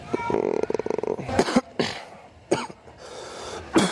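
A man who is feeling ill gives a rasping groan and then coughs several times in short, sharp bursts.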